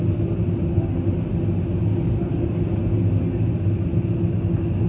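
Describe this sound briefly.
Steady mechanical hum of a supermarket interior.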